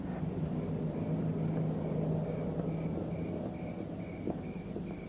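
Crickets chirping at night in an even rhythm, about three short chirps a second, starting about half a second in, over a low steady hum.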